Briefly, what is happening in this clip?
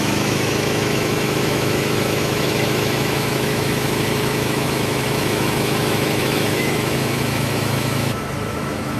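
An engine running steadily.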